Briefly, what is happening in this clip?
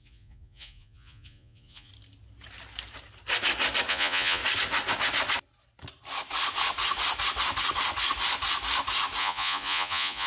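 Metal flashlight case being hand-sanded, rubbed back and forth over a sanding disc laid flat on a board.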